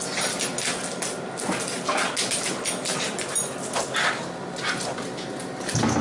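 Standard schnauzer giving several short whimpers amid scattered clicks, with a louder, lower sound about six seconds in.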